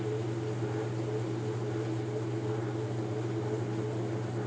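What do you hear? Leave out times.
Brastemp top-loading washing machine spinning its basket on the spin cycle: a steady motor and drive hum with a constant tone.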